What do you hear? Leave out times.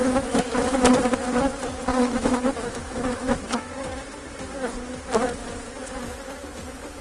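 Honeybees buzzing in a dense, steady hum around an opened hive as frames covered in bees are lifted out, with a few light knocks.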